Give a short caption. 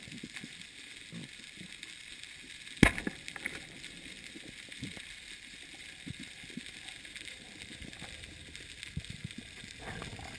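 Underwater through a camera housing: a steady hiss.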